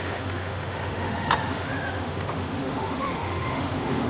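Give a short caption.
Birds calling outdoors.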